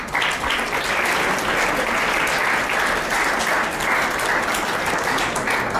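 Audience applauding, many hands clapping at once, breaking out suddenly and fading near the end.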